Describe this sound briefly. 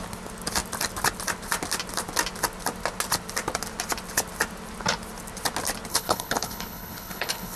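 A tarot deck being handled by hand.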